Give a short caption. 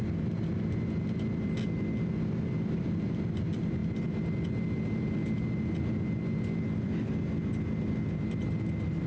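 Cabin noise inside a Boeing 767-300 climbing out after takeoff: the steady low rumble of the jet engines and airflow.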